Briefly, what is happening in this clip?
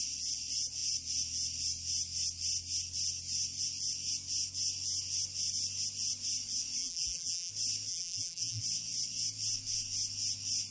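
A chorus of cicadas buzzing.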